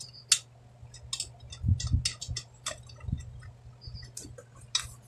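Irregular light metallic clicks and ticks of steel spokes and spoke nipples knocking against each other and the rim as the last spokes are fitted into a motorcycle wheel, with a few duller knocks about one and a half to two and a half seconds in.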